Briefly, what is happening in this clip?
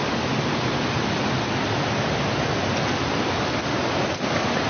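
A waterfall pouring over rocks close by, a steady, even rush of falling water.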